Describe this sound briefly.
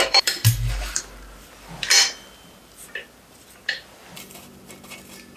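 Metal bicycle parts and hand tools clicking and clinking as components are taken off a 1991 Ritchey Ultra mountain bike.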